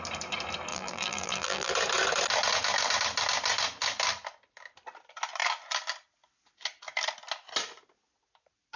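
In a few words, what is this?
marble run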